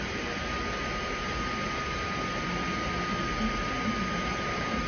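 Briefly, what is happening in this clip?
Steady railway station ambience: a low rumble and hiss with a constant thin high whine, as a passenger train approaches in the distance.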